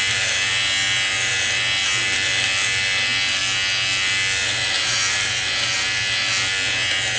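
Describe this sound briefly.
Rechargeable electric lint remover (fabric shaver) buzzing steadily as it is run over a cotton pillowcase, its blades shaving off the pills of fuzz.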